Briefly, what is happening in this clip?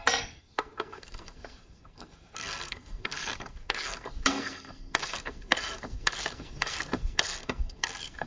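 Ratchet wrench clicking in quick runs on a motorcycle's rear axle during drive chain adjustment, with metal tools clinking.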